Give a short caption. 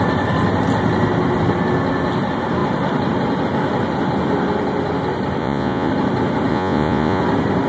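CSX diesel locomotive running steadily at low throttle during a slow switching move, an even engine noise with no horn or sudden sounds.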